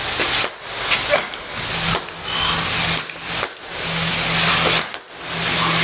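Heavy 50-lb slam balls thudding onto a rubber-matted gym floor during ball slams, a sharp thud about once a second at an uneven pace as several people slam in turn.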